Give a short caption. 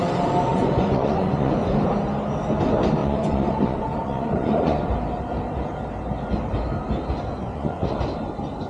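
Sangi Railway Hokusei Line 762 mm narrow-gauge train running away along the track, its sound fading steadily as it recedes.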